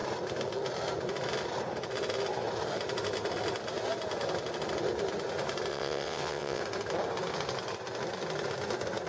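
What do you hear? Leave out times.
Several classic racing motorcycle engines running together on a start grid, their pitch rising and falling as riders blip the throttles.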